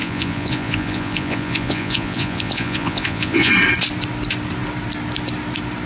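Small plastic Beados beads clicking one by one as they are set into a plastic bead tray, a few light ticks a second at an uneven pace. About three and a half seconds in there is a short, louder rattle.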